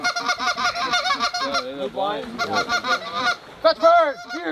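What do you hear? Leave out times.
Canada goose honks and clucks in a fast, dense stream of short calls.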